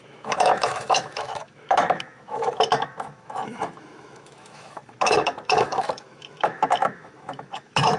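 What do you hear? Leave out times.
Metal wrench clicking, clanking and scraping on a corroded water-heater pipe fitting in short, repeated bursts as the fitting is worked loose.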